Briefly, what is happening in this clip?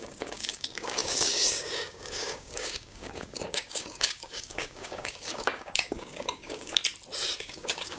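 Close-miked biting and chewing of sauce-glazed fried chicken: many irregular crunches of the fried coating and wet chewing, louder in stretches.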